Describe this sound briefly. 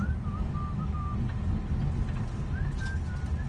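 Steady low rumble of a Philippine National Railways train.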